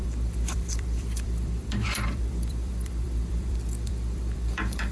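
A plastic tube bag of slime being handled, with one louder rustle about two seconds in. Near the end, small scissors snip into the plastic bag in a few sharp clicks.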